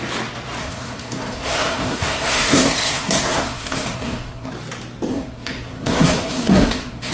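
Cardboard shipping box and styrofoam packing being handled: irregular rustling and scraping with a few light knocks, and one loud thump near the end as a piece is put down on the table.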